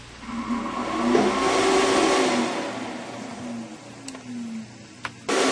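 Graphtec CE5000-60 vinyl cutter's carriage and feed motors whirring, the pitch sliding up and down as the head moves, after the cutter is taken off pause. Near the end, a short loud burst of noise.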